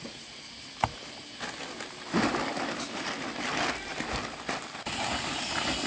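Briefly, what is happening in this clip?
Thin clear plastic bag rustling and crinkling as whole fish are pulled out of it and laid on a woven plastic sack.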